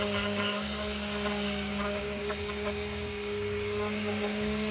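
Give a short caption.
Random-orbital sander running with a steady hum, its pad sanding paint off a car's quarter panel down to bare metal around dings and rust spots.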